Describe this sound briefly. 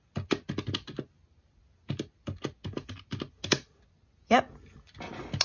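Keys of a TRU RED desktop calculator tapped with the tip of a pen.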